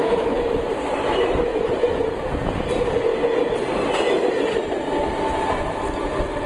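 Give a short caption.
Union Pacific 844, a 4-8-4 steam locomotive, approaching and passing at speed.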